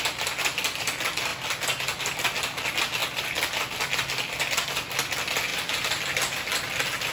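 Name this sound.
cocktail shaker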